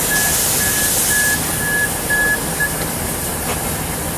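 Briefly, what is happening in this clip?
A diesel railcar running slowly through a station, with a steady rumble of engine and wheels.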